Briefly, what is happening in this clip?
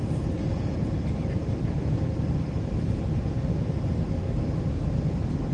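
Steady low drone of a jet airliner's engines and rushing air heard from inside the cabin in flight.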